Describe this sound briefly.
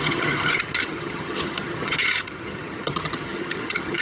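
Cardboard packaging and a clear plastic musubi press being handled.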